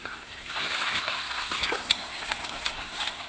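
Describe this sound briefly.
Shallow muddy water splashing and sloshing as a bamboo-framed push net is shoved through a flooded rice paddy by someone wading, with small splashy clicks throughout.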